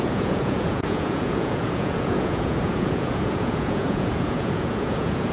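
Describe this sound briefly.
Ocean surf.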